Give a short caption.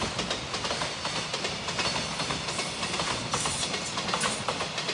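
A JR Freight container train hauled by an EF210 'Momotaro' electric locomotive passes close by, its container wagons' wheels clacking over the rail joints.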